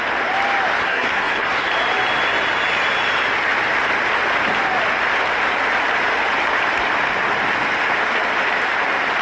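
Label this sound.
crowd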